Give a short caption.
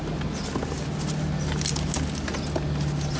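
Nylon backpack straps, buckle and mesh pocket being handled, giving scattered short clicks and rustles. Under them a steady low mechanical hum grows gradually louder.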